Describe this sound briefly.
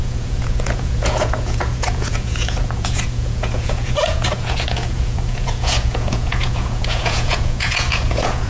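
The cardboard retail box of a Razer Basilisk V3 gaming mouse is handled and opened. Scattered taps and scrapes of paperboard flaps are heard.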